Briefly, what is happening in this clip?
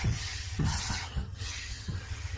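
Plastic waffle blocks laid as flooring rub and scrape against each other as someone steps and shifts weight on them in stocking feet, with a soft footfall thump at each step. The noise they make underfoot is why they can't cover the whole floor.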